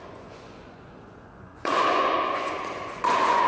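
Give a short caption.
Sharp pops of a plastic pickleball being struck, each ringing on in the hall's echo.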